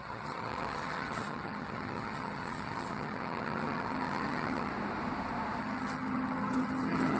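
A motor vehicle approaching on a nearby road: the noise of its tyres and engine swells steadily, and a low engine hum comes in over the second half.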